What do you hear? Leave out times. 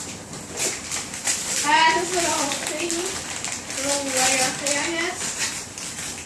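Wrapping paper crinkling and tearing as a present is unwrapped.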